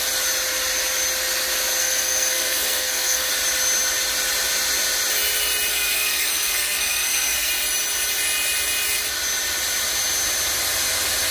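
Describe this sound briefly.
Handheld mini grinder running continuously with a steady whine, cutting into a car headlight housing.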